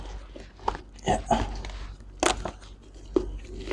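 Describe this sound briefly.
Bare hands tearing apart a whole roast suckling pig, ripping the meat and breaking its crisp skin with irregular crackles and crunches.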